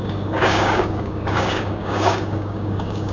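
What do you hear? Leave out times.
A dusty charcoal-and-sand mix with small white stones is crumbled by hand and falls in gritty showers into a plastic tub. There are about six separate pours, with a couple of sharp clicks among them.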